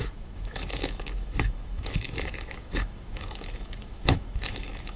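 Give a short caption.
Slime being stretched and pulled, with a soft crackly tearing sound.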